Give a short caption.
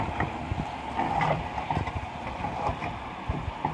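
Saucepan of tomatoes and zucchini cooking on the stove: a low hiss of simmering with scattered small knocks.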